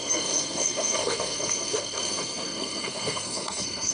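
Hunting dogs whining and panting faintly over a steady high-pitched insect drone, with small bird chirps. One sharp click stands out a little before the end.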